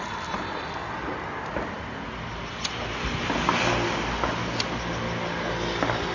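A motor vehicle engine running in the street, a low hum that grows louder about three seconds in, with a few scattered sharp clicks.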